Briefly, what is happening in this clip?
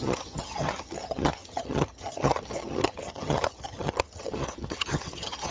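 Packed freezer frost crunching as it is chewed, broken apart in gloved hands and bitten into: a dense, irregular run of crisp crackles.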